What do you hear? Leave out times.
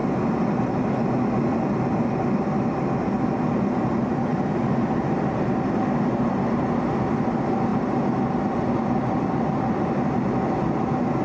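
Steady in-flight cabin noise of a Boeing 747-400: an even rush of engine and airflow noise with a steady hum running through it.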